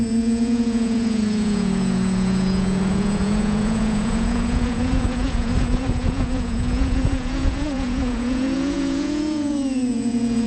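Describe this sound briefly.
TBS Discovery Pro quadcopter's brushless motors and propellers humming in flight, heard from the GoPro on board, with wind noise underneath.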